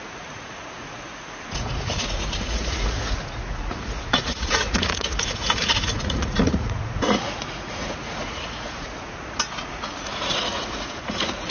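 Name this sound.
raking embers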